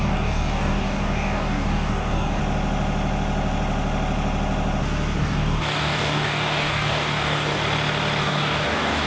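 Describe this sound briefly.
Wood-Mizer LT40 hydraulic portable sawmill running steadily under power, a loud engine drone. Its tone shifts abruptly a few times.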